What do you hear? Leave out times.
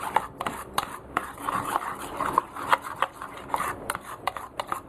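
A spoon stirring thick mango pulp and curd in a bowl, with quick irregular scraping and clinking against the bowl.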